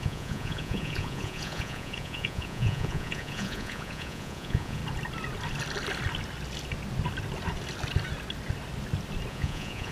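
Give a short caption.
Sea kayak paddle strokes dipping into calm water, with water dripping and trickling off the blades and swishing along the hull.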